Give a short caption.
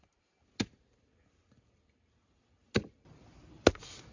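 A cleaver chopping bone-in pieces of cow's head on a wooden chopping block: about a dozen single sharp strokes at uneven intervals.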